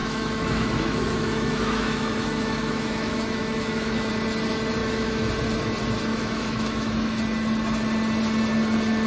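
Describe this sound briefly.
Hydraulic power unit of a scrap steel baler running, a steady machine hum that holds one pitch.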